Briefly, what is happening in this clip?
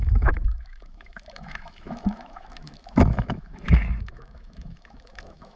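Water sloshing and gurgling around a camera held underwater, with irregular low surges and scattered sharp clicks.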